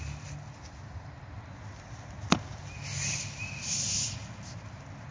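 A sheathed seax is set down on a rotten wooden log, giving one sharp knock about two seconds in, followed by two brief rustles.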